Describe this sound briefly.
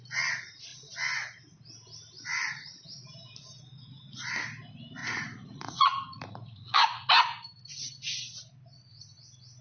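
A crow cawing in repeated runs of three to five short calls.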